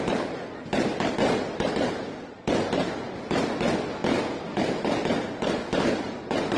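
Aerial fireworks exploding in a rapid series of sharp bangs, about two to three a second, each trailing off before the next.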